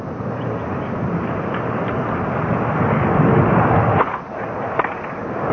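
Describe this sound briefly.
Tennis crowd murmuring, swelling briefly before a serve.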